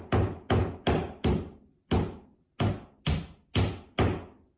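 Hammer blows driving a fastener up into the garage ceiling: a steady run of about eleven sharp knocks, two to three a second, each ringing briefly.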